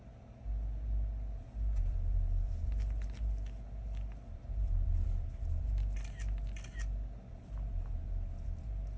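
Uneven low rumbling and rubbing as a phone is pressed and worked by hand on a work mat, over a faint steady hum. A few light clicks come about six seconds in.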